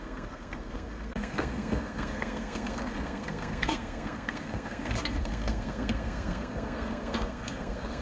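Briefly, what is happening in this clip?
OO gauge Bachmann GWR 57XX pannier tank model locomotive and its container wagons running along the track, with a steady mechanical whirr and scattered sharp clicks from wheels on rail.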